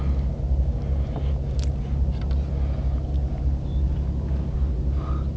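Steady low rumble, with a few faint clicks about one and a half seconds in as a hook is worked free of a redfish's mouth by hand.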